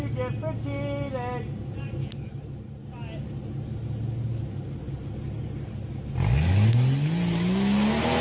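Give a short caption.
Off-road 4x4 engines revving hard under load across several short clips, with people's voices shouting over the first one.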